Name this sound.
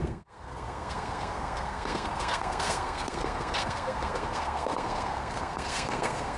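tennis ball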